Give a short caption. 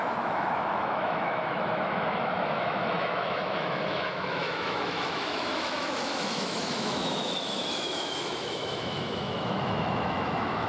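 Jet airliner engines of a landing Boeing 747-436 heard close by: a loud, steady rush.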